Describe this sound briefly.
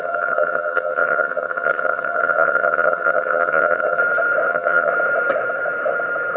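Shortwave receiver audio from a Kenwood TS-450S transceiver in upper-sideband mode, tuned to about 8.891 MHz: a steady whistle over hiss and a fast, buzzing, rhythmic signal.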